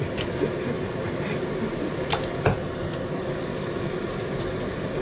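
Backpacking gas canister stove burner running with a steady roar, lit with a lighter because its piezo igniter would not spark. Two light clicks about two and a half seconds in.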